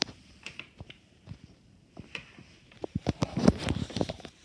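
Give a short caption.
Irregular knocks and taps with a few short rustles.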